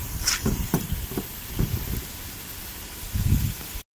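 Meat sizzling in a cast-iron pot over a wood fire: a steady hiss with a few soft low thumps and pops. The sound cuts off abruptly near the end.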